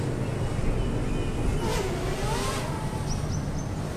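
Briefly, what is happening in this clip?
Quadcopter camera drone hovering close by: a steady buzzing hum over a low rumble.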